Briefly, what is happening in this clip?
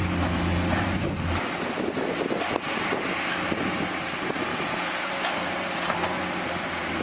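Komatsu PC210 hydraulic excavator running as it digs and swings, a steady low diesel drone under a rough spread of mechanical noise.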